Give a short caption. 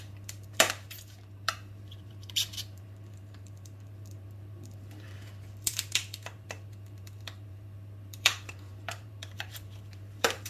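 A metal screwdriver prying at a plastic headlamp lens and housing: irregular sharp clicks and scrapes as the lens is worked free of its softened bitumen rubber glue. A steady low hum runs underneath.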